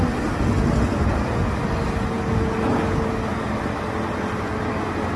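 Wheel loader engine running, a loud, steady rumble with a faint steady tone through the middle.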